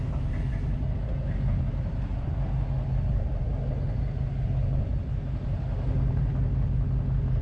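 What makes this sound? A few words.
truck engine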